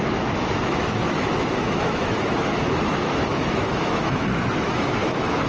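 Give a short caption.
Fast-flowing river rushing over rocks and a small cascade, a loud, steady rush of water.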